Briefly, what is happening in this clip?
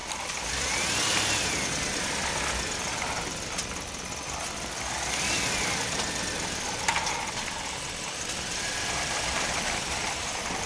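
A vehicle engine running steadily, its pitch rising and falling several times as if revved.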